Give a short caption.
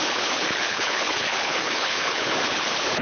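Wind buffeting the microphone over waves washing against shore rocks: a steady rushing noise.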